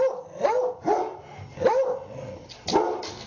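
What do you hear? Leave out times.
Dogs barking and howling in play.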